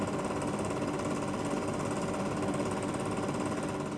06.12.2008 20:00, soundtrack of a movie by anna barham, at the free radicals exhibition. the gallerist showed me this great movie, it was not part of the show.